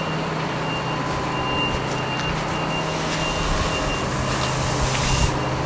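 A vehicle's reversing alarm beeping steadily, about two beeps a second, over the steady running noise of its engine. The beeping starts about a second in.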